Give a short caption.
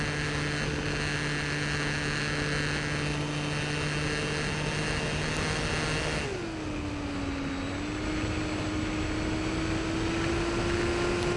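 Electric motor and propeller of a small RC model T-28 Trojan plane in flight, heard from a camera on the airframe: a steady whine over wind rush.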